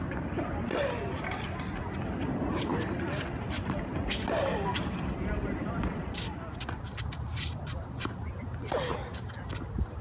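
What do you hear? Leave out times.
Tennis rally.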